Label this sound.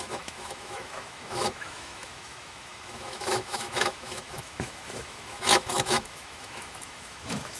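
bow saw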